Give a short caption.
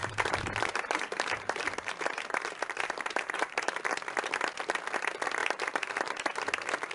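A large seated audience applauding, a dense, steady clapping that holds its level throughout.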